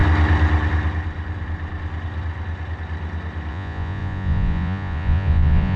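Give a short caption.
Rolls-Royce Merlin V12 of a P-51 Mustang air racer running steadily with a deep hum and propeller.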